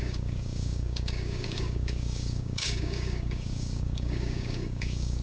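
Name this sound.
sewer camera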